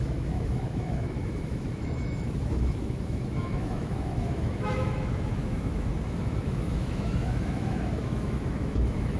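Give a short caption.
Steady low rumble of outdoor background noise.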